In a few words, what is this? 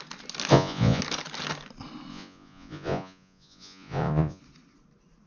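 plastic bag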